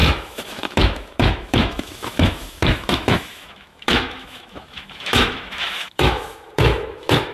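A hammer striking, fastening Tyvek housewrap to the cabin wall: sharp, repeated blows about two a second, with a short pause near the middle.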